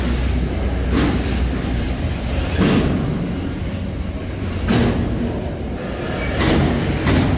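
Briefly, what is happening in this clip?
Container freight train's wagons rolling past close by: a steady low rumble.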